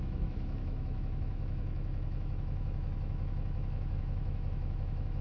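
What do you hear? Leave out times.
Diesel engine of an Alexander Dennis Enviro 400 double-decker bus running.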